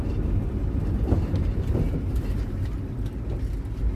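Steady low rumble of a minibus taxi heard from inside the cabin: engine and road noise, with a few small rattles and one brief louder knock about a second in.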